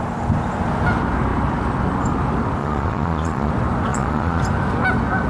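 Geese honking a few times, short calls about half a second in and again near the end, over a steady low background rumble.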